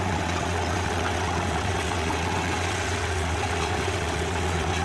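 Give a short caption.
Heavy diesel engine of earthmoving machinery running steadily with a low, even drone.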